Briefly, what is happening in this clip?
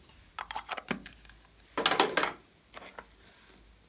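Hands handling small plastic containers and cases: scattered clicks, taps and short rustles.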